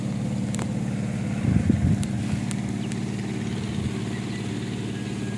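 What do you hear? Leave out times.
An engine running steadily, a constant droning hum.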